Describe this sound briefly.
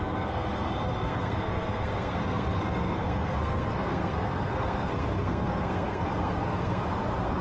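Metro Cammell 'MLR' electric multiple unit running at speed, heard from inside the passenger car: a steady rumble of wheels and running gear, with a faint whine that drifts slowly up and down in pitch.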